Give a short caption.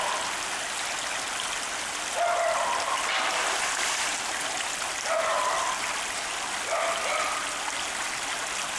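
Creek water running.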